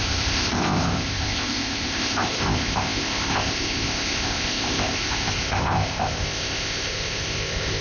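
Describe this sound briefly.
Kobelco SK200 hydraulic excavator's diesel engine running steadily under work.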